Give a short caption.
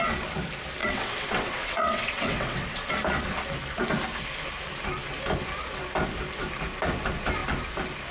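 Wooden spoon stirring and mashing softened tomatoes in a granite-coated metal pot, knocking against the pot in irregular clinks with a brief ring, over a soft sizzle from the cooking stew.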